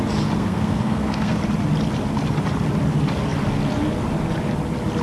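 Distant boat engine droning steadily across the water, under an even background hiss.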